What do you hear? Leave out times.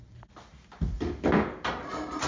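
Irregular knocking, rattling and rubbing from hands working behind a bottled water cooler, among its rear condenser coils.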